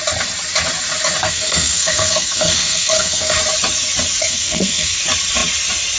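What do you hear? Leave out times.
Diced vegetables sizzling as they are briefly sautéed in a stainless steel pot on a gas burner. A spatula stirs them, scraping and clicking against the pot.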